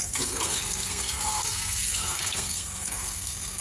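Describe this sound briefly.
Stream of water from a hose spraying onto a car's rear tyre and alloy wheel and splashing onto the tiled floor, a steady hiss.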